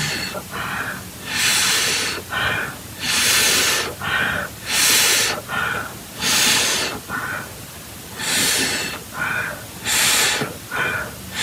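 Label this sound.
straw blowing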